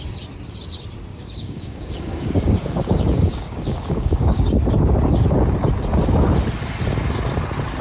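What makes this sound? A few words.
birds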